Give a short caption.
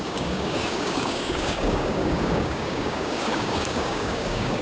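Small sea waves washing and splashing against rocks at the foot of a concrete seawall, with gusty wind buffeting the microphone.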